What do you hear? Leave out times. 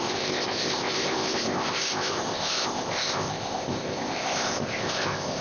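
JPT KVC60 industrial wet-and-dry vacuum cleaner running on a single motor, its round brush nozzle sucking dust and grit from car floor carpet. A steady rush of air whose hiss swells each time the nozzle is pushed across the carpet.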